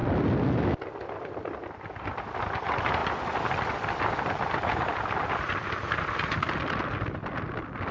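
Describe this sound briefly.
Wind rushing over the microphone of a phone filming from a moving vehicle, mixed with road and engine noise.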